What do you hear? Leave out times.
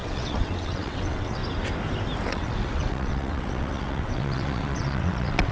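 Outdoor ambience.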